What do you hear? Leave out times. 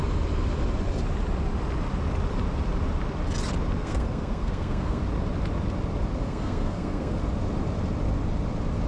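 Steady low rumble of a car's engine and tyres on a wet, partly flooded road, heard from inside the cabin.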